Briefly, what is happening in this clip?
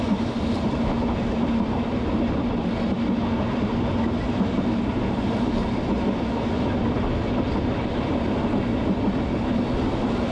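Vintage Manx Electric Railway electric tramcar running along the line: a steady rumble of wheels on rail.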